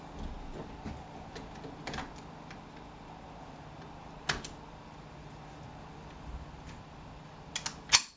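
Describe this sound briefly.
Ruger 10/22 .22 rifle being handled as its curved magazine is loaded: scattered small metallic clicks and clatter.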